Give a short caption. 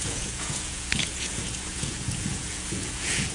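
Scattered footsteps, small knocks and rustling of people moving about in a church, at uneven intervals over a faint steady hiss.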